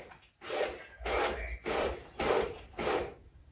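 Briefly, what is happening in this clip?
Treadmill running belt pulled and slid by hand over the deck, a series of about eight short rubbing swishes, as the belt is shifted back into position.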